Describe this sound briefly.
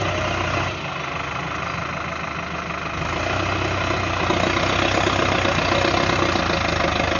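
Sonalika 750 tractor's diesel engine running steadily under load as it pulls a tine cultivator through the soil.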